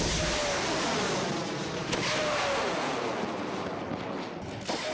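Three Kosdon M-3200 ammonium perchlorate composite rocket motors firing together at liftoff of a high-power rocket: a loud, steady rush of exhaust noise that slowly fades as the rocket climbs. Two sharp clicks break through it, about two seconds in and near the end.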